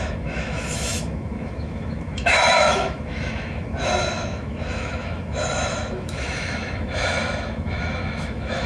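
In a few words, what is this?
breathing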